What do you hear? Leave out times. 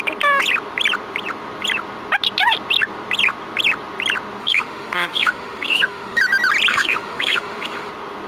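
Budgerigar chattering in a fast run of short warbling chirps and whistles, mixing in mimicked sounds, a farty noise and a phone ringtone.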